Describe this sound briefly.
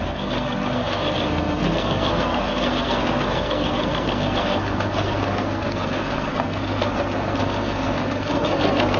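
Belt-driven bakery dough mixer running steadily, its motor humming and the mixing arm churning flour and dough.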